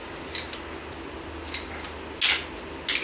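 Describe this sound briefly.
A few sharp clicks.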